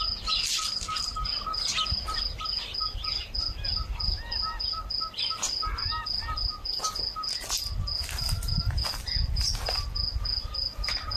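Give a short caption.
Crickets chirping in a steady, fast, even high-pitched pulse.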